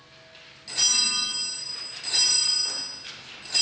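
A small bell rung three times, about a second and a half apart, each ring bright and high and dying away slowly, signalling the start of Mass.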